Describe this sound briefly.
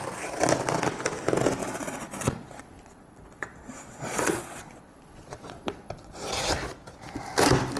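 Packing tape on a cardboard shipping box being slit and torn open, with scraping and rustling of the cardboard flaps.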